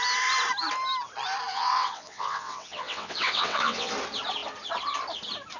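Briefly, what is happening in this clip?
A mixed flock of chickens, geese and ducks calling together around the feed tub: clucking and honking, with many overlapping calls.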